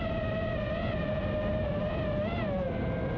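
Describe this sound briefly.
iFlight Nazgul5 five-inch FPV quadcopter's brushless motors whining, the pitch rising and falling constantly with throttle.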